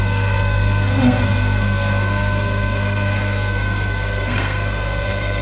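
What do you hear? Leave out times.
Steady electrical mains hum with a few faint, brief incidental sounds.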